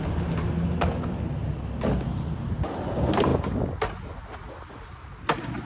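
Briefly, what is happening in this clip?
Skateboard wheels rolling on rough asphalt, with several sharp clacks of the board popping and landing.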